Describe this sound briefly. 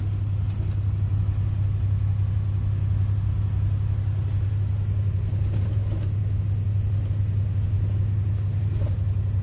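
Semi-truck's diesel engine and drivetrain heard from inside the cab, cruising steadily in eighth gear of its 10-speed manual transmission: a steady low drone with road noise.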